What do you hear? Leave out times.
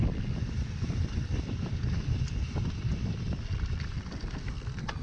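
Wind rushing over the microphone of a riding cyclocross bike, over a steady rumble of knobbly tyres on a dirt trail with small rattles and clicks from the bike.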